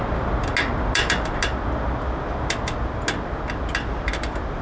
Brussel, Belgium - Brussels street
Water falling into a gutter, and cars driving on the cobblestones.
25 August 2018